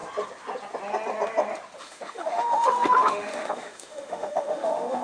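Backyard chickens clucking, with a louder run of calls about halfway through.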